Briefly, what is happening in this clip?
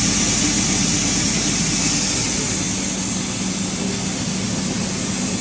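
Electric-motor-driven daliya (broken-wheat) machine with a khatkhata shaking sieve running steadily under load: a continuous mechanical running noise with a low hum, as grain passes through.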